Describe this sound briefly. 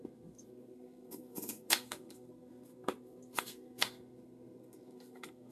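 Kitchen knife chopping pineapple on a plastic cutting board.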